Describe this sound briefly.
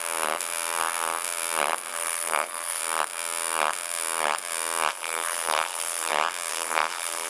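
Decapower ULTRAMIG pulse MIG welding arc on aluminium: a steady buzz with a regular throbbing beat.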